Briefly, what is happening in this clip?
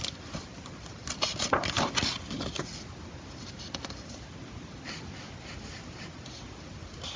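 Pages of a hardcover picture book turning and its clear plastic library jacket crinkling as it is handled.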